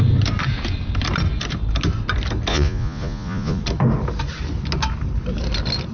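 Hydraulic trolley jack being worked by its long handle: a series of irregular metallic clicks and knocks from the handle and jack mechanism.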